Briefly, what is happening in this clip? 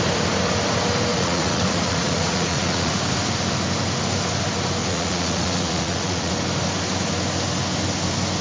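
Kubota WRH1200A Agri Robo combine harvester running steadily as it cuts grain, a constant engine and machinery drone with a steady low hum.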